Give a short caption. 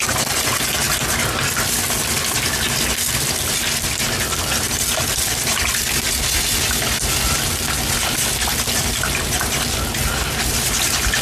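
Beaten egg frying in a hot nonstick pan while wooden chopsticks stir and scrape it around the pan: a steady scratchy sizzle with many small clicks.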